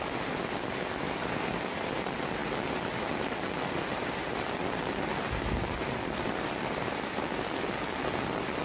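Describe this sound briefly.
Heavy rain falling steadily on the paved alley and roofs, with water pouring off the roof edges.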